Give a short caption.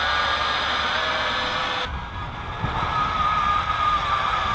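Small quadcopter's motors and propellers whining in flight, a steady high multi-toned buzz.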